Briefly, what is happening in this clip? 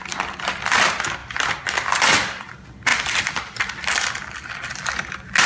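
Wrapping paper being torn and crinkled by small hands unwrapping a present: repeated rustling, ripping bursts.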